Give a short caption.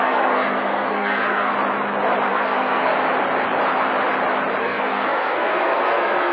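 CB radio receiving channel 28 skip.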